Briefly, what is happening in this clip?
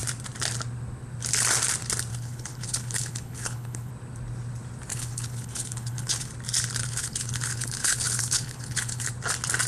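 Plastic Topps Platinum football card-pack wrappers being torn open and crinkled in the hands, in irregular bursts of crackling, over a steady low hum.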